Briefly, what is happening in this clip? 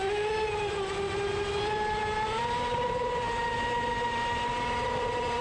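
Leopard 4082 2000kv brushless motor in an RC speedboat whining at speed.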